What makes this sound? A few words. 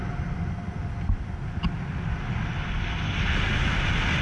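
wind noise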